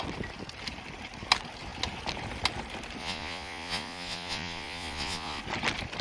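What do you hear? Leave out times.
A bicycle rolling over a paving-stone street, its frame and parts rattling with irregular sharp clicks and knocks over a low road and wind rumble.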